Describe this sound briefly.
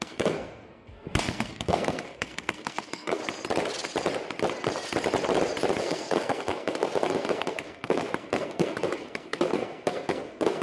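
Show Mix 88 and Super Show 9 multi-shot fireworks cakes firing in rapid succession: a dense stream of launch shots and aerial bursts.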